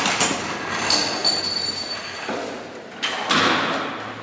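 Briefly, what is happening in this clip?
Handling noise of cables and tools on a metal tool chest: several separate knocks and clatters.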